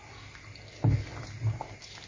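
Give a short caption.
Ladle stirring in a pot of simmering chicken broth, with a few faint knocks and taps of the ladle against the pot.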